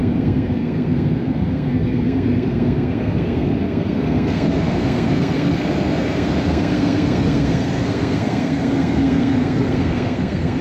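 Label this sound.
passenger train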